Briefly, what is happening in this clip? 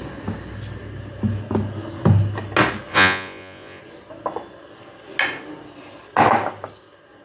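Ceramic bowl and utensils knocking and clinking a handful of times as food is set into the bowl.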